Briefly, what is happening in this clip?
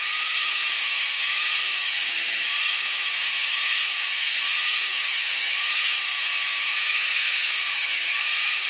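Corded angle grinder with a thin abrasive disc grinding the teeth of a large crosscut saw blade: a steady hissing grind throughout.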